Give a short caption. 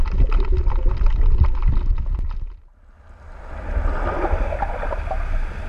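Underwater sound picked up through a GoPro's waterproof housing: a deep muffled rumble with faint crackles.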